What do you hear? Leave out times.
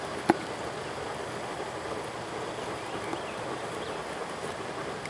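Steady rushing outdoor noise, like wind on the microphone.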